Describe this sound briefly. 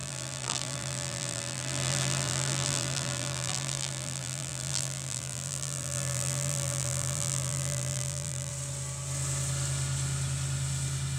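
Tractor engine running steadily while driving a STARK KM 175H PTO flail mower through tall grass, the mower's spinning flail rotor adding a high hiss and a few sharp ticks.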